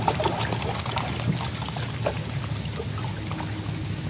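Pond water gently sloshing and trickling around a man standing waist-deep, with small splashes as he handles a large fish at the surface.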